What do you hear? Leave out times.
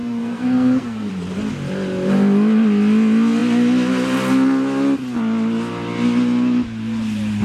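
Rally car engine under hard acceleration.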